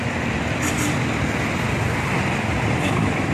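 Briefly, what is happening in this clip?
Street traffic.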